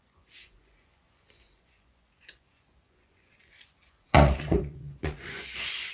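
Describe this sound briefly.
Small scissors cutting a shape out of thin white paper.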